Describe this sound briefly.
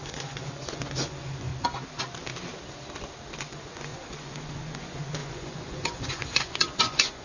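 Metal spatula clinking and scraping against a steel wok while stir-frying vegetables and quail eggs, over a steady hiss.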